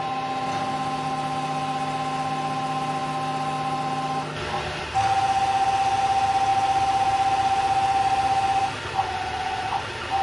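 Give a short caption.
Home-built CNC lathe turning a metal part.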